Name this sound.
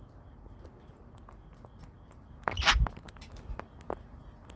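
budgerigar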